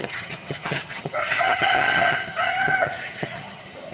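A rooster crowing once, faintly, starting about one and a half seconds in and lasting nearly two seconds, with a short break before its last note.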